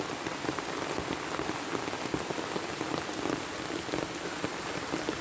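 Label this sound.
rain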